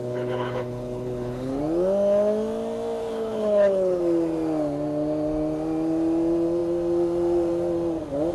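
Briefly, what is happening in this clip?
Kawasaki ZX-25R's 250 cc inline-four engine running at low revs in crawling traffic, the pitch dipping and rising again and again with small throttle openings.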